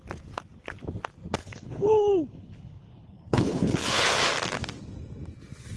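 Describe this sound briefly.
A Comet "Thunder" firework tube going off.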